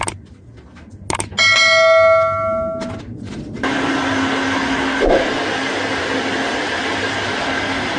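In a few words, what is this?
heat gun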